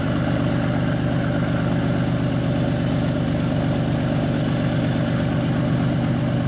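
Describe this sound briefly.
Diesel locomotive engine running steadily at an even note.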